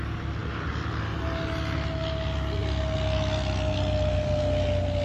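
A low engine rumble, with a single humming tone entering about one and a half seconds in and slowly dropping in pitch.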